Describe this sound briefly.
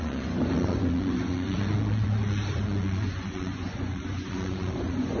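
Sea-Doo GTX Limited 300 jet ski's supercharged three-cylinder Rotax engine running steadily, its note stepping up and down a few times as the throttle changes, over water splashing and wind noise on the microphone.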